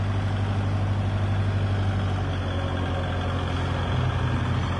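Kubota L5018SP tractor's diesel engine idling steadily with an even low hum.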